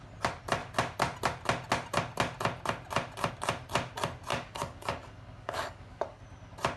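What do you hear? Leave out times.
A knife slicing shallots on a plastic cutting board.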